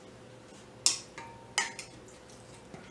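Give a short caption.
A spoon clinking against a ceramic bowl and a glass pitcher as watermelon chunks are scooped into the pitcher.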